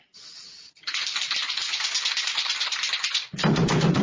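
An aerosol spray-paint can gives a short high hiss, then is shaken hard for about two and a half seconds, its mixing ball rattling rapidly. A man's voice comes in near the end.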